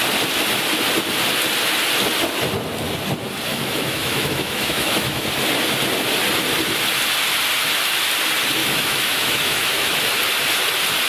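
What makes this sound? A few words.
thunderstorm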